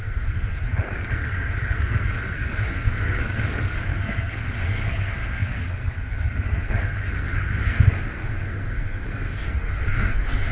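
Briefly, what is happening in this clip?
Strong wind buffeting a camera microphone.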